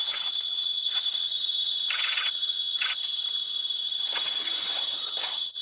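Steady high-pitched drone of rainforest insects, with short bursts of leaves rustling about once a second.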